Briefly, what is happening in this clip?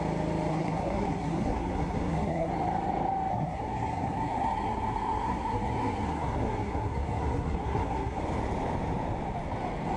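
Sodi kart's engine running hard under the onboard camera.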